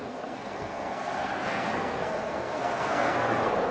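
Steady rush of motorway traffic noise, swelling as a vehicle passes about two to three seconds in.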